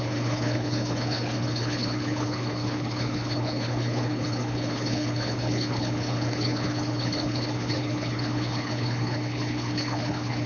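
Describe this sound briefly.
Aquarium filter pump running: a steady low hum with the even rush of moving water.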